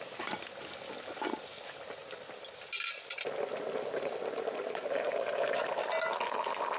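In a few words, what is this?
simmering pot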